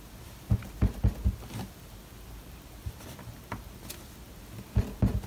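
Clear acrylic stamp block knocking down on cardstock on a tabletop while a rubber stamp is pressed and repositioned: a quick run of four knocks about half a second in, and two more near the end.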